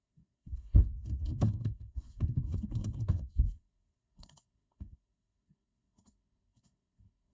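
Typing on a computer keyboard: a quick run of keystrokes starting about half a second in and lasting about three seconds, then a few quieter scattered mouse clicks.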